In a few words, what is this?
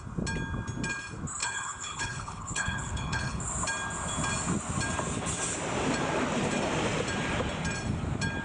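crossing bell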